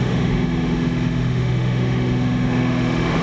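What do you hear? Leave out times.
Twin Cummins QSC 600 hp marine diesel engines running steadily at about 2500 rpm, heard up close in the engine room.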